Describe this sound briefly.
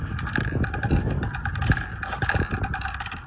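Marbles rolling and circling around the plastic spiral funnels of a marble run: a continuous rattling rumble with many small clicks as they knock against the plastic and drop through.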